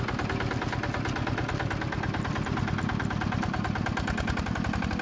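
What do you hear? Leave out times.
Single-cylinder diesel engine of a two-wheel hand tractor running steadily under load as it drags its cage wheels and leveling board through a flooded rice paddy. The note shifts slightly in pitch now and then.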